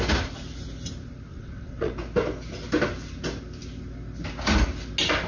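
Kitchen handling noises: a handful of light knocks and clicks spaced irregularly, as dishes and utensils are moved about.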